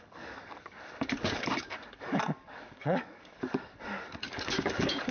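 Gladiator sparring with shields and training weapons: a rapid series of knocks and clatters as weapons strike shields and metal armour, starting about a second in and growing busier near the end, with grunts and a short exclamation between the blows.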